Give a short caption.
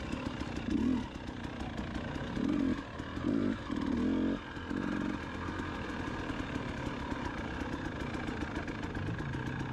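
Dirt bike engine running under constantly changing throttle on a trail ride, surging again and again as the throttle is opened and closed.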